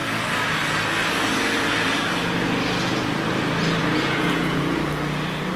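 A vehicle passing by: a low engine hum under a rushing hiss that swells up and fades away over about six seconds.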